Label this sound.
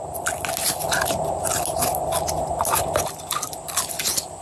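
slime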